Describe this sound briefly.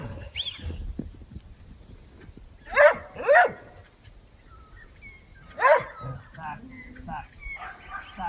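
A working kelpie barking in short bursts, sometimes single barks and sometimes three or four in quick succession, over a faint steady high-pitched hiss.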